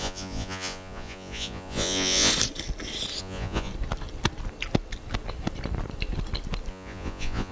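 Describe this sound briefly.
Close-miked mouth sounds of eating, with dense wet clicks of biting and chewing. First comes seafood dripping with chili oil.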